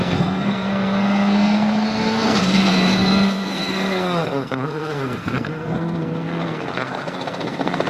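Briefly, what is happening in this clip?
Citroën C3 Rally2 rally car's turbocharged 1.6-litre four-cylinder engine at high revs on a gravel stage, its note building as the car nears.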